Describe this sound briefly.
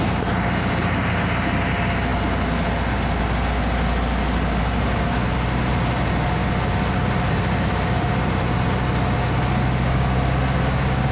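A water taxi's engine running steadily under way, heard on board: a constant low hum with a steady rush of noise over it.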